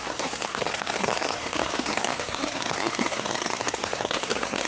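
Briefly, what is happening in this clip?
Steady rain falling on a camping tarp and the forest around it, with single louder drops now and then.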